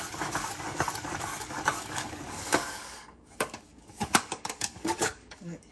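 Pump-action plastic salad spinner whirring with rapid clicking as its knob is pumped and the basket spins water off washed greens. The whir dies away about three seconds in, followed by a few sharp plastic clicks and knocks as the lid is taken off.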